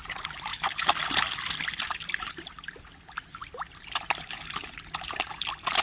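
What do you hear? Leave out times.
A crowd of catfish thrashing and splashing at the water's surface in a feeding frenzy.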